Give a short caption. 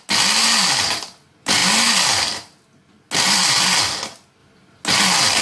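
Countertop blender pulsed in about seven short bursts, the motor spinning up and winding down each time, chopping Cream-O chocolate sandwich cookies. The short pulses keep the crumbs coarse rather than crushed fine.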